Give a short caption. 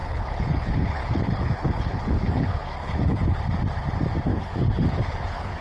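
Heavy earthmoving machinery running, chiefly a tracked bulldozer's diesel engine, as a steady drone with uneven low rumbling.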